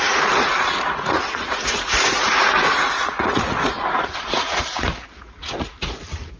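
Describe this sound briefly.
Wet squelching and sloshing from a foam-laden sponge squeezed in soapy rinse water by rubber-gloved hands, with many sharp squishes.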